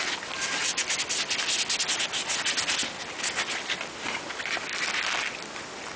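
Handling noise from an ignition coil being moved about by hand. It makes rubbing and scraping sounds with quick clicking clatters, busiest in the first three seconds and again about five seconds in.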